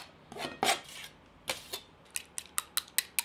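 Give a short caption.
Kitchen knife chopping spring onion on a plastic cutting board, a long run of quick, sharp taps.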